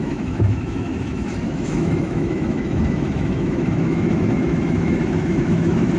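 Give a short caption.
Automated side-loader garbage truck's engine running as the truck drives along the street.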